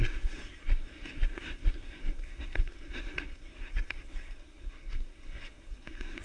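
Footsteps on a rocky mountain path, heard through a body-worn camera as dull thumps about two a second with sharp ticks of shoes on stone. A loud rushing burst of noise on the microphone comes near the end.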